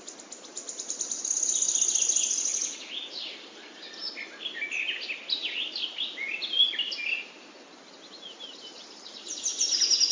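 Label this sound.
bird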